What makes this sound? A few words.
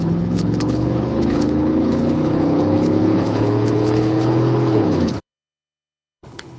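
car exhaust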